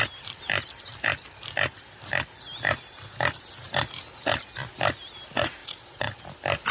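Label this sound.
antelope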